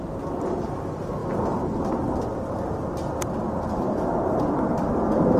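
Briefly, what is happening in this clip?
Wind buffeting the camera's microphone.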